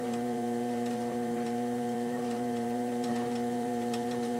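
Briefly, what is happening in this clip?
Steady low electrical hum made of a mains-frequency tone and its overtones, with a few faint ticks now and then.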